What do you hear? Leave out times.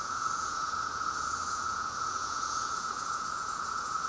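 A chorus of 17-year periodical cicadas (Brood X) droning steadily at one pitch, with a fainter, higher buzzing above it that swells a few times.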